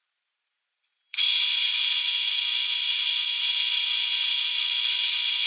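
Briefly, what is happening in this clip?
Central Machinery 10x18 mini wood lathe (Harbor Freight item 65345) running with a steady whine as it spins a small spindle.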